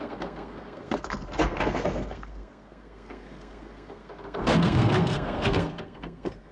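A car's body creaking and grating as it rocks, balanced on a cliff edge, in two bouts of scraping with sharp clicks: about a second in and again near five seconds, over a low rumble.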